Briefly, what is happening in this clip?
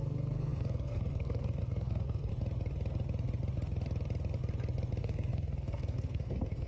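Small motorcycle engine running steadily while riding along a dirt road, heard from the rider's seat.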